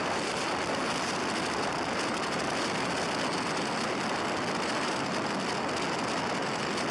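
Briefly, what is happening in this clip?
Steady road noise inside a car's cabin driving at speed on a paved highway: an even hiss of tyres and wind with the engine underneath.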